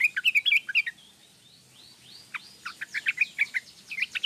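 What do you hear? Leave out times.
Yellow-vented bulbul, a young female, calling in rapid runs of short chattering notes.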